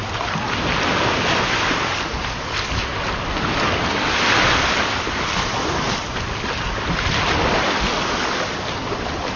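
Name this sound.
ocean waves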